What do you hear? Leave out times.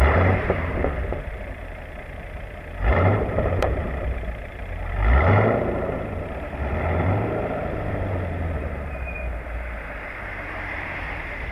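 Chevrolet Camaro's LS3 6.2-litre V8 breathing through Kooks headers, catted mid-pipes and a Borla S-Type cat-back exhaust. It gives several short bursts of throttle.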